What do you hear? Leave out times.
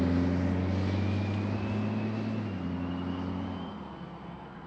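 Mitsubishi Pajero NS short-wheelbase with a 3-inch stainless steel exhaust idling steadily, heard close to the tailpipe.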